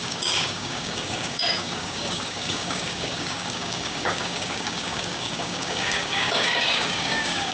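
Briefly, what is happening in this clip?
Pork hocks (adobong pata) frying in a wide aluminium wok as the sauce cooks down, a steady sizzle throughout.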